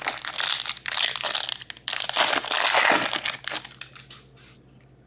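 Hockey card pack wrapper crinkling and tearing as it is ripped open by hand, in two long rustling bursts of about two seconds each.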